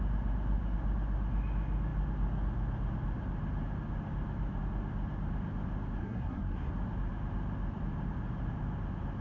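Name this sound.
diesel train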